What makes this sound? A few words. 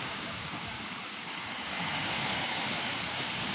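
ocean waves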